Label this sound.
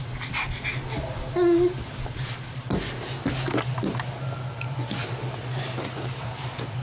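baby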